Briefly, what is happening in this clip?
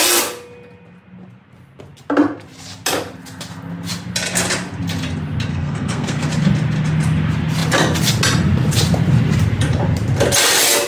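A cordless drill-driver running several times and metal knocks and clanks as bolts go back into the steel housing of a flail mower.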